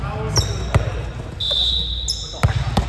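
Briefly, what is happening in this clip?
A volleyball match in a large echoing gym: a ball smacking and bouncing.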